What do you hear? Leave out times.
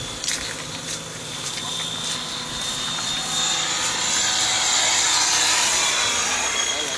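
Radio-controlled model aircraft flying, its high motor whine gliding up and down in pitch as it passes back and forth.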